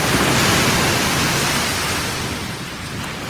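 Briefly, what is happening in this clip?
Small sea waves breaking and washing up a pebble beach.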